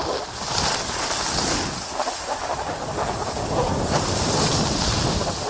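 Skis hissing and scraping over groomed snow through a run of turns, swelling every second or two, with wind rumbling on the microphone.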